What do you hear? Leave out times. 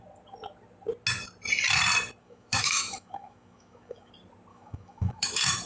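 A metal spoon scraping and clinking against a glass bowl.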